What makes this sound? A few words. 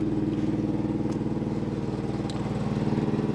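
forklift engine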